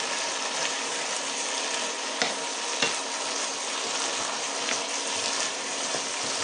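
Sautéed vegetables and chicken meatballs sizzling in a pan while a wooden spatula stirs and tosses them: a steady frying hiss with a couple of light spatula clicks around the middle.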